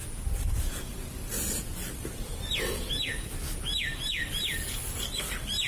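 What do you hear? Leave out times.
Pencil strokes scratching briefly across paper as short straight lines are drawn.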